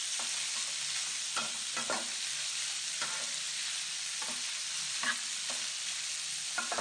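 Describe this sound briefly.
Sliced cow tongue, shallots and chillies stir-frying in a metal wok: a steady sizzle.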